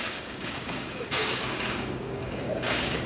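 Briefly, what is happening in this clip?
Footsteps while walking, with irregular knocks and shuffles over a steady low hum and faint voices in the background.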